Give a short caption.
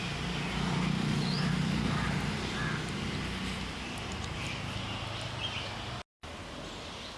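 Outdoor rural ambience.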